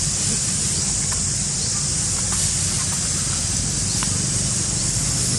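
Steady outdoor background: a low rumble and a high even hiss, with a few faint short chirps.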